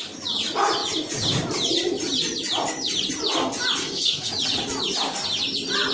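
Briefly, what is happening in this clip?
A flock of pigeons cooing in a low murmur, over a constant dense chatter of high chirps from many birds.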